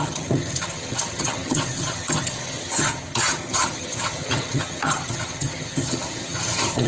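Wooden spoon scraping and knocking in a nonstick frying pan as a thick paste of white wood glue and cornstarch is stirred without pause, in irregular short scrapes and light clicks.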